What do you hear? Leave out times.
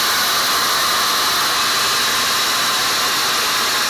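Band sawmill running and cutting lengthwise through a teak log on its carriage, a loud, steady saw noise.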